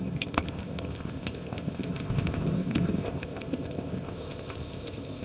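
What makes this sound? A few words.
scuba bubbles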